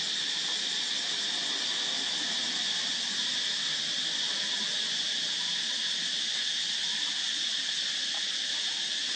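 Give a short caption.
Steady chorus of insects: an unbroken high-pitched drone that keeps an even level throughout.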